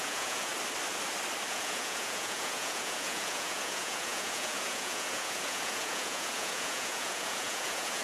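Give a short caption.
Water of a small mountain stream rushing and splashing over rocks and little cascades: a steady, even rush.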